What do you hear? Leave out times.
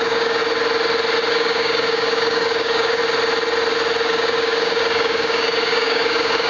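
Metal lathe running with a steady hum while an 11/16-inch twist drill, fed from the tailstock, bores through a cast iron wheel hub, with a few low thumps along the way.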